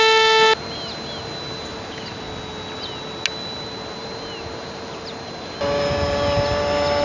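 Electric RC model plane's motor and propeller whining steadily, cutting off abruptly under a second in. A few seconds of quiet follow, with faint bird chirps and a single sharp click, before a steady motor whine returns near the end.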